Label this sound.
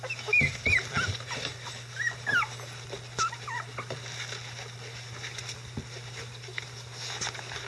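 puppy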